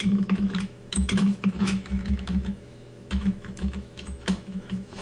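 Typing on a computer keyboard: three short runs of rapid key clicks.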